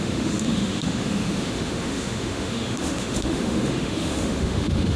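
Steady low wind rumble on the microphone, with small birds chirping faintly now and then and a few light, sharp clicks about half a second in and again around three seconds in.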